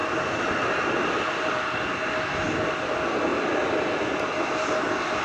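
Embraer E170 jet's turbofan engines running steadily at low power, a constant rush with a thin whine over it.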